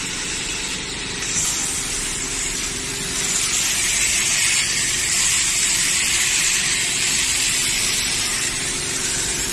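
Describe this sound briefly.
Automatic laser welding machine at work on a battery pack: a steady machine hum under a hiss.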